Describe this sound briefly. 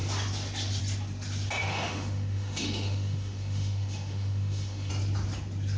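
Kitchenware clattering: a handful of separate clinks and knocks.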